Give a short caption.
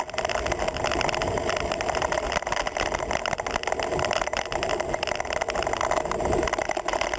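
Wind rushing over a camera mounted on a moving road bike, with steady road vibration and small rattles from the mount as it rolls along.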